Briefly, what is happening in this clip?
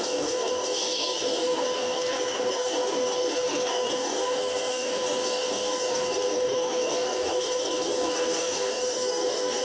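Steady noise of running tyre-factory machinery: an even mechanical drone with a constant hum, unbroken throughout.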